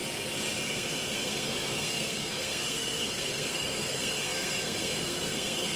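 Steady machinery noise of an artificial rice extruder production line running: a constant, even hiss with no breaks.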